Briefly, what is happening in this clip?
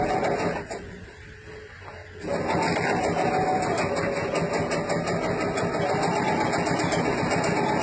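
Sewing machine stitching a seam at a steady speed.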